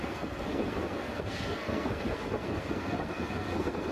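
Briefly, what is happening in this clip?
Sleeper train carriage rolling slowly out of a station, heard from inside: a steady rumble of wheels on the rails, with a few faint clicks.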